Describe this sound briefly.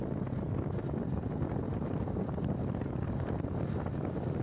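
Wind rushing over the microphone of a moving Bajaj motorcycle, over the steady running noise of the bike.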